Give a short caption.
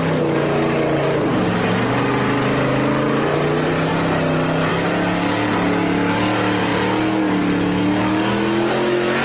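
Pickup truck engine revving up and down, pushing through deep floodwater, over the steady rush and splash of water thrown up by the tyres.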